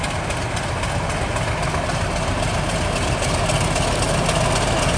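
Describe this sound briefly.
British Rail Class 50 diesel locomotive approaching and passing close, its English Electric 16-cylinder engine growing steadily louder.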